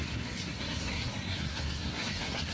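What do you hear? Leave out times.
Freight train of open-top gondola wagons rolling past close by: a steady rumble of steel wheels with rhythmic clicking over the rail joints, and faint high squealing tones above it.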